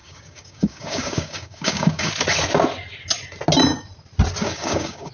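Lunch containers being packed into a fabric lunch bag: rustling of the bag's nylon, knocks of plastic containers, and a bright metallic clink with brief ringing from a steel spoon and stainless steel container about three and a half seconds in. A dull thump follows near the end.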